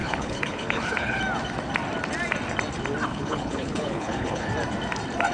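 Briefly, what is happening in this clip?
Footsteps of many marathon runners on the road, mixed with roadside spectators' voices calling out as the runners pass.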